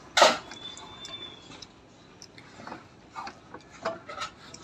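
Sounds of eating at a table: small clicks and chewing. About half a second in there is one sharp knock or clatter, the loudest sound, followed by a faint thin high tone lasting about a second.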